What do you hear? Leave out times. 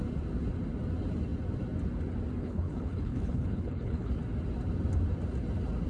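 Steady low rumble of a car driving at highway speed, heard inside the cabin.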